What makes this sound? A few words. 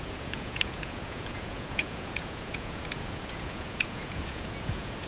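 sleet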